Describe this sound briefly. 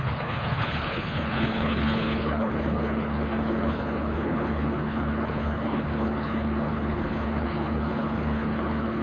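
Excavator engine running steadily.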